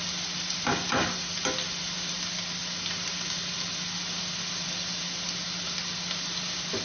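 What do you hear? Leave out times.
Onion, garlic and bay leaves sizzling in hot oil in a stainless steel pan.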